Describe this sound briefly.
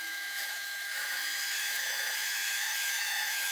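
Small metal lathe starting up.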